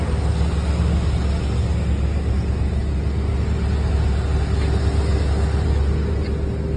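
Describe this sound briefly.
1981 Corvette's 350 V8 idling steadily.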